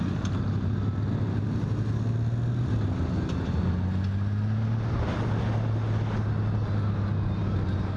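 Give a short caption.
Honda Valkyrie F6C's flat-six engine running on the move as heard from the rider's seat, with wind noise, its note stepping up and down with throttle and gear changes, among a group of other motorcycles. A siren wails in the background at times.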